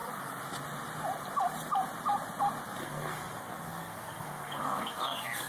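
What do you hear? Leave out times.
Backyard poultry calling.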